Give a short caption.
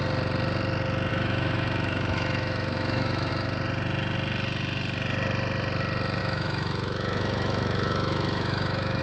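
Walk-behind power tiller's engine running steadily under load while its rotary tiller works the soil, a continuous rapid chugging.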